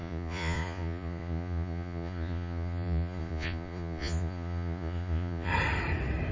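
Steady low rumble inside a pickup truck's cabin, with a few short breathy hisses, one about half a second in and one near the end.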